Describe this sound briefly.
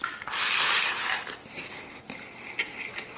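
Close-miked eating: chewing mouthfuls of rice and braised beef rib, with chopsticks clicking and scraping against a ceramic rice bowl in many short sharp ticks.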